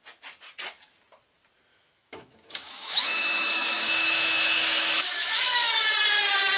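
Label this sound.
cordless drill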